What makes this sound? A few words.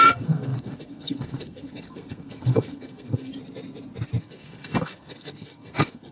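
metal parts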